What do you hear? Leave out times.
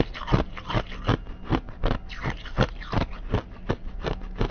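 Clear ice cubes bitten and chewed close to a clip-on microphone.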